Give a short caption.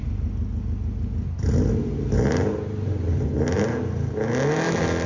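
2004 Subaru WRX STI's turbocharged flat-four running through a 3-inch custom stainless steel exhaust, heard at the tailpipe.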